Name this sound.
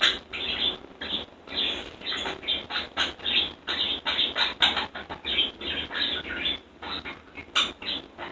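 budgerigar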